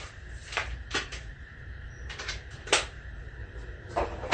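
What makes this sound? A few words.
tools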